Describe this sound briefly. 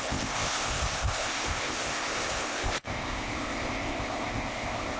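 A shallow stream running over stones and a small weir, a steady rushing and splashing of water.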